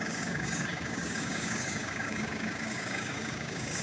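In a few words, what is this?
train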